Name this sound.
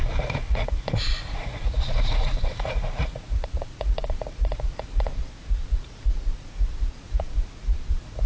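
fishing reel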